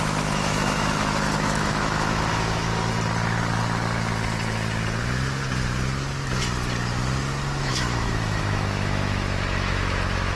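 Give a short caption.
Deutz-Fahr tractor's diesel engine working hard as the chained tractor pushes through deep snow, its engine speed rising and falling again and again with the load.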